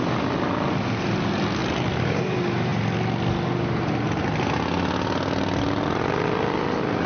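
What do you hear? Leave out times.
A procession of large touring motorcycles riding past one after another at low speed, their engines running loudly. The engine pitch rises and falls repeatedly as each bike accelerates away and goes by.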